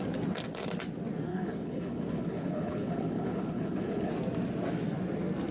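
Steady low drone of a passenger ferry under way, heard from inside the cabin, with faint voices in the background. About half a second in comes a quick cluster of four sharp clicks.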